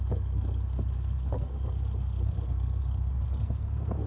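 Classic Land Rover's engine running with a steady low drone, heard from inside the cab, with the body knocking and rattling now and then as it drives over rough, rocky ground.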